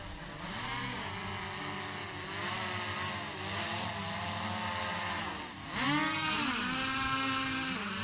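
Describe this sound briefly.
Quadcopter drone's electric motors and propellers whining.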